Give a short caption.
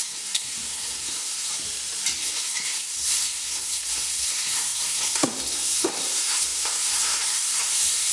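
Chopped onions sizzling in hot ghee, stirred with a spatula that scrapes and clicks against the pan.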